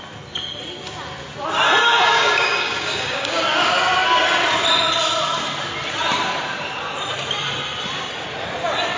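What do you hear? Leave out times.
Badminton rally in a large sports hall.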